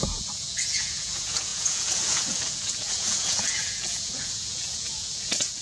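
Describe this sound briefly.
A steady, high-pitched buzzing hiss of a forest insect chorus.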